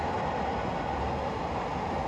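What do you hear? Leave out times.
Electric-hauled freight train running past, its wagons' wheels on the rails making a continuous, steady rumble.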